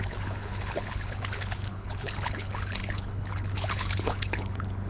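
Small hooked perch thrashing and splashing at the water's surface as it is reeled in to the bank, a run of quick, irregular splashes and clicks over a steady low hum.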